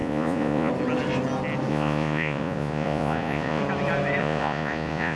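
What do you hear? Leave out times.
Several BMW E36 3 Series race car engines running through a corner, their overlapping engine notes rising and falling as the cars lift, brake and accelerate past.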